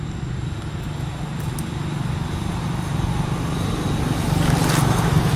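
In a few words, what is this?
background noise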